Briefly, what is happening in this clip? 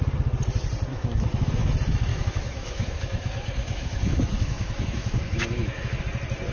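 Wind buffeting the microphone.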